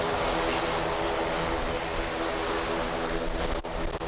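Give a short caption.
ATR 42-500 turboprop's two Pratt & Whitney Canada PW127 engines running with their six-blade propellers turning: a steady drone of several even tones over a low rumble, as the airliner moves slowly on the ground.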